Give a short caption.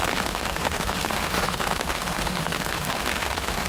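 Rain falling on an umbrella: a steady, dense run of small drop hits with an occasional louder single drop.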